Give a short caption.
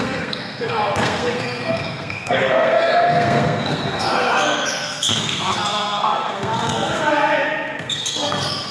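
Indoor basketball game on a wooden court: the ball bouncing and players' voices shouting, echoing in a large hall.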